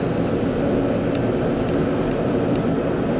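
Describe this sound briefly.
A moving car heard from inside its cabin: a steady low drone of engine and road noise while driving.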